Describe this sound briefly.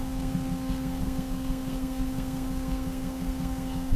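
Steady low electrical hum.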